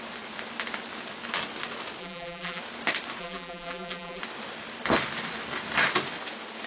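Vinyl LP surface noise under the stylus after the last track of the side has ended: faint hiss with scattered crackles and pops, and a few louder clicks in the second half.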